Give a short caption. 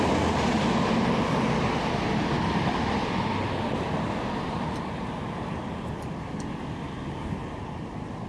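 Road traffic on a city street.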